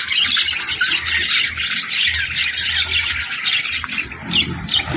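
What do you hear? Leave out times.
A flock of caged budgerigars chattering and chirping continuously.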